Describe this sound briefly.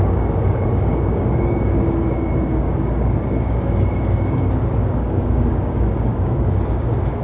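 E233-3000 series electric commuter train, heard from a motor car with MT75 traction motors and a Hitachi IGBT-VVVF inverter, running along: a steady rumble of wheels and motors.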